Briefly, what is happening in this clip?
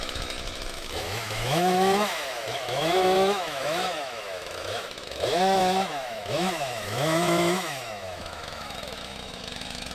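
Stihl MS 231 two-stroke chainsaw limbing a felled pine, revving up for each cut and falling back toward idle between them, over and over. There are a couple of stretches of steadier, lower running between bursts of cuts.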